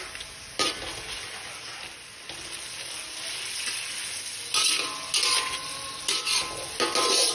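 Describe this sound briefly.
Metal spatula scraping and knocking against a metal wok as meat is stir-fried, each strike with a brief metallic ring, over a low frying sizzle.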